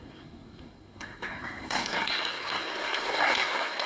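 Audience applause that breaks out about one and a half seconds in and builds, with sharp individual claps standing out.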